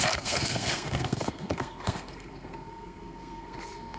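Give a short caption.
Hockey card packs and cards being handled.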